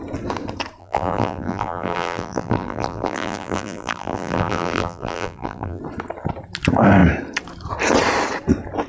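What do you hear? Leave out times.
Close-up chewing and biting of a handful of rice, omelet curry and lettuce, with wet smacking and crisp crunchy bites.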